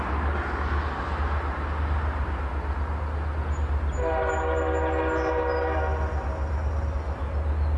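Allegheny Valley Railroad diesel locomotive sounding its air horn in one blast of nearly two seconds, about four seconds in, as it approaches. A low steady rumble runs underneath.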